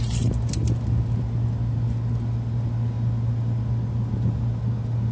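A steady low machine hum with a few sharp clicks in the first second.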